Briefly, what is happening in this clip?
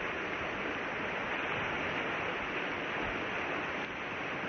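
Steady rushing of a fast-flowing river swollen by flood water.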